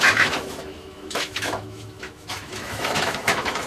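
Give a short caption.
Loose dry material being scattered by hand into wooden pigeon nest boxes: a run of rustles, scrapes and light knocks at uneven intervals.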